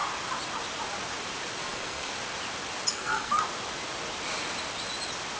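Steady outdoor hiss with a few short bird chirps, two of them close together about three and a half seconds in.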